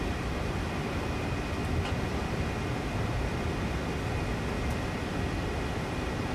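Steady airliner flight-deck noise from a Boeing 787 in flight: an even hiss of airflow and ventilation, with a faint high whine in the first half. Near the end the sound cuts out briefly twice, each time with a click.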